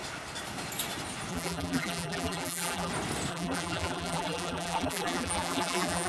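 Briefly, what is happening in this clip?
FS D.245 diesel shunting locomotive running slowly past, its engine running and its wheels clicking on the track.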